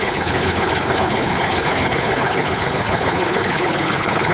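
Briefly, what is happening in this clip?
Steady engine-like running sound as the green toy tractor pulls its trailer across sand, starting abruptly and holding even throughout.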